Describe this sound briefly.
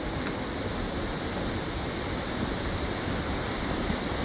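Mountain stream rushing down a steep boulder cascade, a steady even rush of water.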